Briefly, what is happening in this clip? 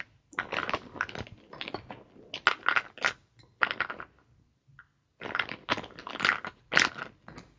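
A handbag being handled: a run of short, irregular rustling and crunching noises from its material, with a brief pause a little past the three-quarter mark.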